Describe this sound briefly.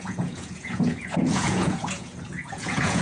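Two-week-old ducklings splashing and paddling in bathtub water.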